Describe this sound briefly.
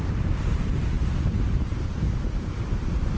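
Ocean surf breaking and washing in as a steady noise, with wind on the microphone adding a low rumble.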